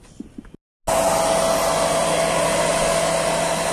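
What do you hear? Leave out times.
Hair dryer running steadily.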